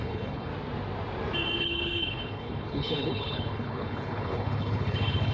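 Steady low rumble of background traffic, with three short, high-pitched horn-like toots at about a second and a half, three seconds and five seconds in.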